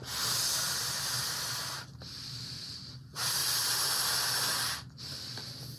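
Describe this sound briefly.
A latex balloon being blown up by mouth.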